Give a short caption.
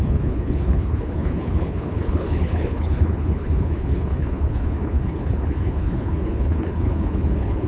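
Wind and road noise from riding an electric motorcycle in city traffic: a steady low rumble with a hiss over it, and a faint steady whine.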